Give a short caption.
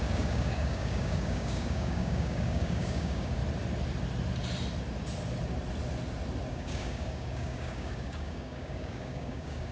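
A consist of GE Evolution-series diesel-electric locomotives (ES44AH, ES40DC, ET44AH) passes close by with a loud, steady engine rumble.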